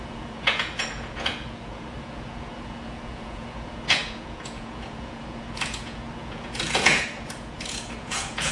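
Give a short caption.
Hand ratchet wrench clicking as the fuel tank's two mounting bolts are run down with a 12 mm socket.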